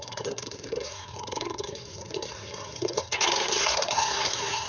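Beyblade Burst spinning tops clicking and scraping on a bare metal playground disc. About three seconds in there is a sharp knock, and the ring-shaped piece of one top lies loose, a sign that it burst apart. After the knock, the remaining top's scraping on the metal grows louder.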